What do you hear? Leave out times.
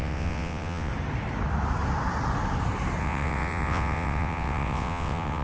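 Outdoor road traffic.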